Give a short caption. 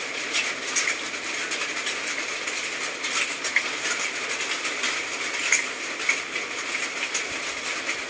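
Steady rain falling, a continuous hiss with scattered small ticks and taps.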